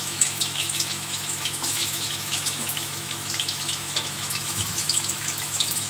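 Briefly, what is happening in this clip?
Chicken pieces deep-frying in hot oil in an aluminium wok.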